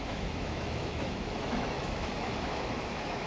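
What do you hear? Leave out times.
A container freight train passing close by and running away.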